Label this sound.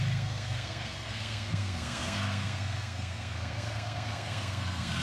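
car engine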